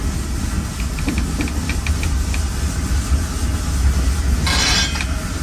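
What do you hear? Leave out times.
Mount Washington Cog Railway steam train heard from inside its passenger car: a steady low rumble of the moving car and rack.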